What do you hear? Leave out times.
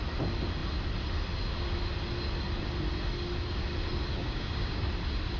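JNR 113 series electric train running along the line, heard from just behind the driver's cab: a steady hum from the traction motors and gearing over the rumble of wheels on rail.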